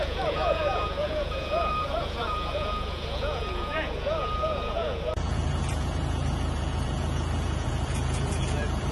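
A vehicle's reversing beeper sounding a steady repeated beep, a little more than one a second, over people's voices. About five and a half seconds in, the sound cuts to a steady low rumble like an engine idling.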